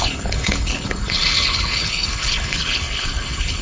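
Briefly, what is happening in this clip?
Insects chirring steadily, a thin high drone.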